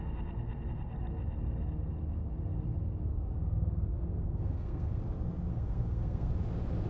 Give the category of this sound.
Soundscapes > Other